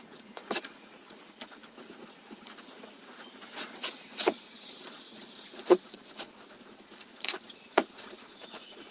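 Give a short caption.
Gloved hands packing and pressing casting sand into a square metal flask around copper-tube sprues: faint scattered taps, scrapes and rustles of sand and metal.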